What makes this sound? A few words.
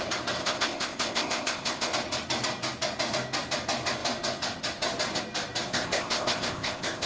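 freight train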